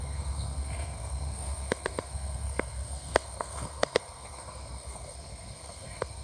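A person walking across a grass lawn while carrying a phone camera, with a low handling rumble and a few sharp clicks, clustered about two to four seconds in and once more after six seconds. A steady high-pitched insect drone sounds behind it.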